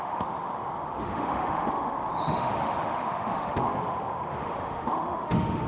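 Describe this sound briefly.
A racquetball rally: the hollow rubber ball cracks off racquets and the court walls again and again, each hit echoing in the enclosed court, over a steady background hiss.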